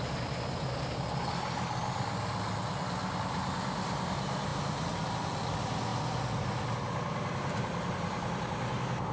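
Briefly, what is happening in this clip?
Cummins ISM 10.8-litre inline-six turbo diesel of a 2005 Kenworth T800 semi tractor running as the truck drives slowly around.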